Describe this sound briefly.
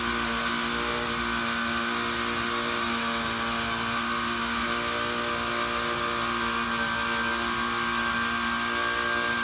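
Engine of a mini fire truck's rear-mounted fire pump running steadily under load, pumping water through a charged hose line, holding an even pitch throughout.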